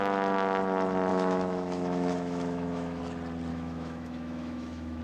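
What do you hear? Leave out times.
Super Chipmunk aerobatic plane's piston engine and propeller droning as it flies past, the note sliding slowly down in pitch.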